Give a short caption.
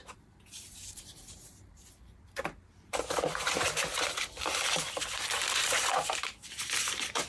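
Keyboard packaging being handled.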